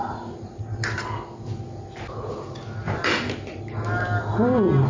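A fork beating a raw goose egg into chopped vegetables in a ceramic bowl, clicking sharply against the bowl a few times. Near the end comes a drawn-out call that falls in pitch.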